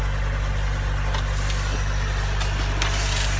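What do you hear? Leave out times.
Small helicopter's engine and rotor running steadily at idle while it warms up before departure.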